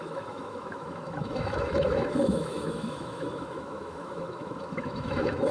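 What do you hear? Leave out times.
Underwater sound of scuba divers breathing through regulators.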